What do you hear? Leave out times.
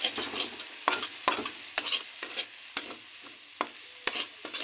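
Steel spatula scraping and knocking against an iron kadhai in quick, irregular strokes as shredded vegetables are stir-fried, over a frying sizzle that fades.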